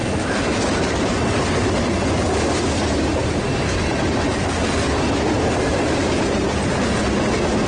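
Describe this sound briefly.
Freight train of covered hopper cars passing close at speed, with a steady rumble and clatter of the wheels on the rails.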